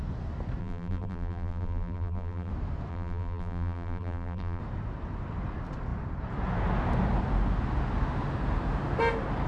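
City street traffic: a steady rumble and hiss of vehicles, swelling louder about six and a half seconds in as traffic passes, with a brief car horn toot near the end.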